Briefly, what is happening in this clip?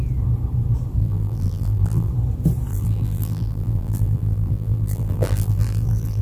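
Steady low background hum with a few light clicks and taps, the sound of small cups and painting supplies being handled.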